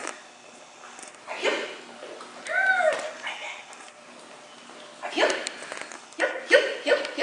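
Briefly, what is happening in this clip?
A dog whining and yipping.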